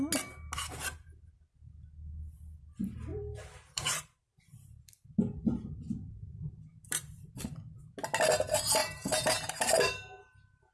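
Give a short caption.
Stainless steel bowls and utensils clinking and knocking now and then.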